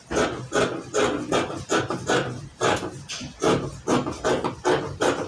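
Tailor's scissors cutting through fabric on a cutting table: a steady run of snips, about two to three a second.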